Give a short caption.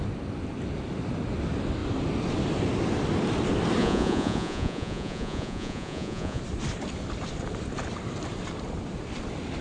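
Ocean surf breaking and washing up the beach in repeated swelling surges, with wind rumbling on the microphone throughout.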